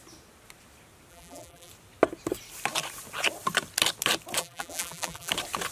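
Metal spoon stirring a wet raw ground-pork and egg mixture in a metal bowl: after a quiet start, quick irregular clinks and scrapes of the spoon against the bowl begin about one and a half seconds in and continue.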